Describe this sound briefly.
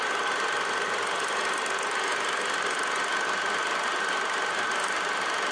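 Steady mechanical whirring and clatter of an 8mm film projector running, with an even hiss and one constant high-pitched tone that never changes.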